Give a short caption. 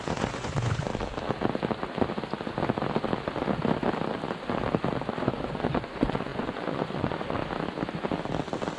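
Rain falling steadily onto an open umbrella held just overhead, a dense, even patter of drops on the canopy.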